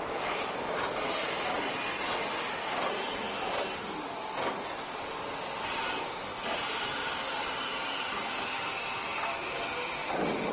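Class 24 steam locomotive 24 009 moving slowly up to freight wagons: a steady hiss of steam with irregular clanks and chuffs in the first half, and a louder burst of noise near the end.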